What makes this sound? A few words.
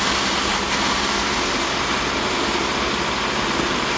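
car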